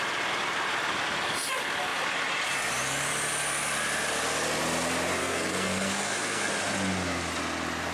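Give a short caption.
A heavy diesel vehicle passes close by over a steady wash of traffic noise.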